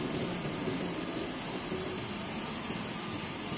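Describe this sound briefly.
Rice mill machinery running steadily: a continuous mechanical drone mixed with the hiss of grain flowing, with a few faint steady whines in it.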